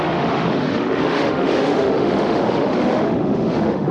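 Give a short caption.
Jet noise of a Royal Air Force Harrier GR.7's Rolls-Royce Pegasus turbofan as the jet flies past in a display.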